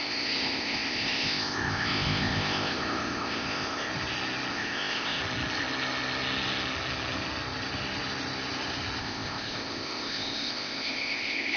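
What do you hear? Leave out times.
8500 lb electric winch on a lawn-tractor wrecker boom reeling in its cable under load as it pulls an ATV, its motor running steadily along with the Craftsman lawn tractor's small engine.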